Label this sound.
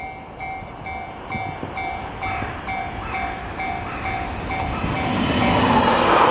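level crossing alarm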